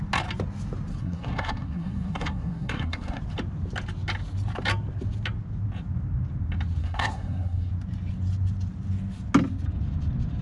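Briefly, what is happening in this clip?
Hand tool clicking and knocking on metal parts as an old rubber-bushed air cleaner mount bolt is worked loose.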